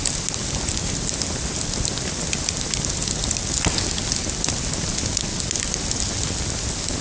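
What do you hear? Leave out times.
Wood campfire crackling, with irregular sharp pops scattered through.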